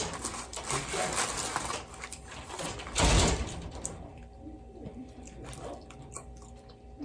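Close-up eating sounds of chicken wings being chewed and handled in crinkly paper wrappers, with one loud thump about three seconds in.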